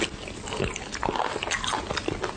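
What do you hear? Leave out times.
Close-miked mouth sounds of eating soft beef bone marrow: wet sucking, slurping and chewing in repeated bursts, with the clink and scrape of a metal spoon inside the bone.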